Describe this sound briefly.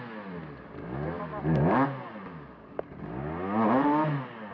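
Enduro dirt bike engines revved hard in repeated short bursts, the pitch rising and falling again and again as the bikes are pushed and ridden up a steep, slippery trail.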